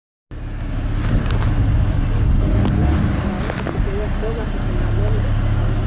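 After a brief silence, a steady low rumble like a vehicle running, with faint, unclear voices and a sharp click about two and a half seconds in.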